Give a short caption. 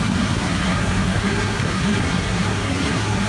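New Holland combine harvester running under load while it harvests soybeans, heard from inside the cab. It is a steady low drone of engine and threshing machinery, with a faint steady whine above it.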